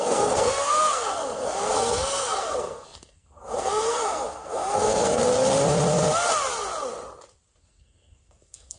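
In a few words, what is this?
chainsaw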